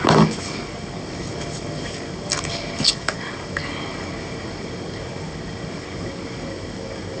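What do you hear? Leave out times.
Paper die cuts being handled and pressed onto a scrapbook page: a few scattered clicks and taps.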